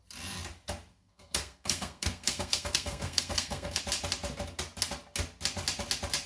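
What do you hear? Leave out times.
Remington Model 5 De Luxe portable manual typewriter being typed on: rapid key and typebar strikes in three runs, broken by two short pauses.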